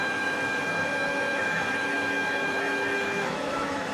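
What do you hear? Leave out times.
Desktop 3D printer at work, its stepper motors whining as the print head moves.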